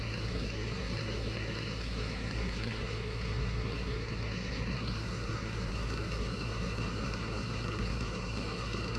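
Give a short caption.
Skid-steer loader's engine running steadily while it lifts a load on its forks.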